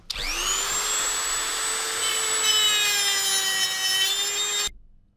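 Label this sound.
rotary tool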